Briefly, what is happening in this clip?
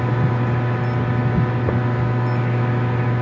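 Steady electrical hum of the tunnel's fluorescent lights: an unchanging buzz with a stack of overtones.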